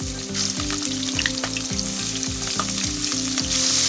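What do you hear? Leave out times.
Tiger prawns sizzling as they fry in hot mustard oil in a kadai, being turned with a wooden spatula.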